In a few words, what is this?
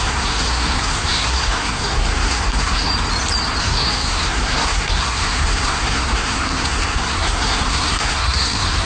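ambient noise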